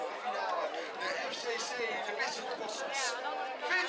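Several people talking at once: overlapping crowd chatter, with no single voice clear.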